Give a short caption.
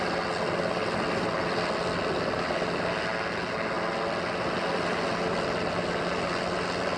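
Small Robinson piston helicopter hovering, its engine and main rotor running steadily.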